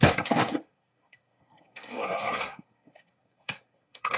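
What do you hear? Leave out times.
Trading-card pack wrapper torn open and crinkled.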